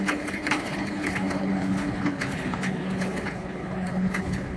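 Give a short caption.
Electric winch motor running steadily as it draws the car up onto a flatbed trailer, with scattered creaks and clicks.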